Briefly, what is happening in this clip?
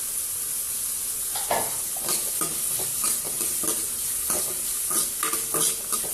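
Chopped onions frying in hot oil in a kadai with a steady sizzle, stirred with a steel ladle that scrapes and clicks against the pan.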